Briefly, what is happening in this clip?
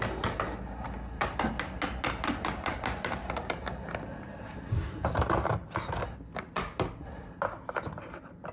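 Plastic toy pet figurines hopped along a wooden tabletop, making quick runs of sharp taps with short pauses between them.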